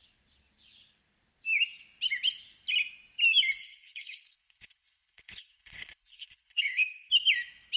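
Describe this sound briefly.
American robin singing.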